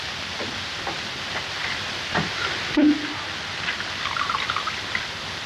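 Gin poured from a cut-glass decanter into a tall glass, a faint trickle and gurgle, with a short knock about two and a half seconds in.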